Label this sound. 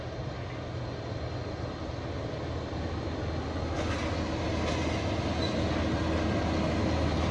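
diesel locomotive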